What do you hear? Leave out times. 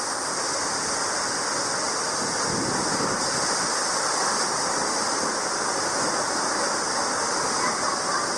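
Steady rushing of water sliding down a tube water slide with an inflatable tube riding on it: a continuous hiss and splash of flowing water with no break.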